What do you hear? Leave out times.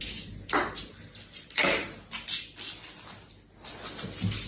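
A Boston terrier moving about on a tile floor beside a metal trash can: soft scuffling with scattered light taps, and a few sharper knocks.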